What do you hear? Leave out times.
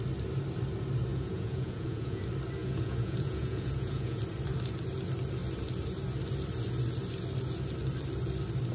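Sliced red onion and garlic sizzling in hot oil in a nonstick wok and being stirred with a spatula.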